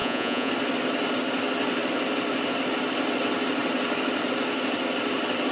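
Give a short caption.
Metal lathe turning a metal bar with an ISCAR DNMG insert cutting under flood coolant: the spindle running steadily with coolant splashing over the work.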